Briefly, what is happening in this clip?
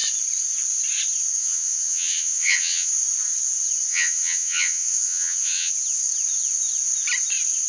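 Steady high-pitched insect chorus, with many short chirping calls scattered over it throughout.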